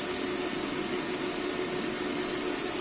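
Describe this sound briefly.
Diced chicken sizzling steadily in oil in a nonstick frying pan.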